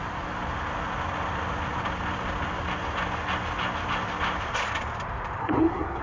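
Chauvet Hurricane 700 water-based fog machine firing: its pump gives a steady buzzing hum with a thin hiss as it pushes smoke through the hose into the engine's intake, stopping about four and a half seconds in. About a second later comes a single sharp click.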